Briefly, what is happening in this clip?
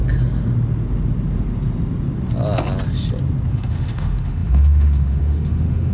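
Low, steady rumble of a car's engine and road noise heard inside the cabin while driving.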